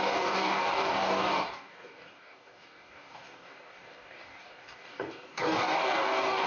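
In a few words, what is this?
blender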